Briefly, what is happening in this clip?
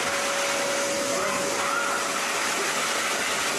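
Big Boi handheld car dryer switched on with its narrow nozzle fitted.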